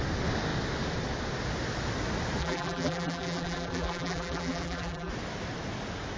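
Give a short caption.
Heavy ocean surf breaking over rocks and churning into foam: a continuous dense rush of water that swells in loudness a couple of times.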